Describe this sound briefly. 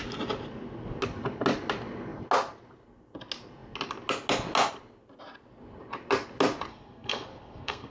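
LEGO plastic bricks being handled and pressed onto a model: a long run of sharp, irregular clicks and small rattles.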